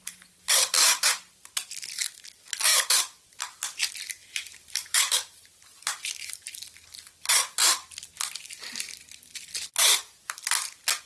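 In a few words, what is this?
adhesive tape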